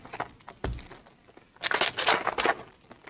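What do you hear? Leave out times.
Foil trading-card pack wrappers crinkling and rustling as they are handled, in a few faint short bursts.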